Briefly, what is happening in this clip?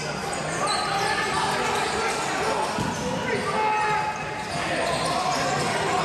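Sounds of a box lacrosse game echoing in an arena: players' and spectators' voices, with knocks of the ball and sticks on the floor and boards.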